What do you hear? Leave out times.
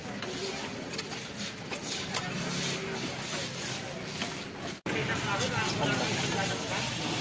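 Roadside street ambience: a steady rumble of passing traffic with indistinct voices of people around.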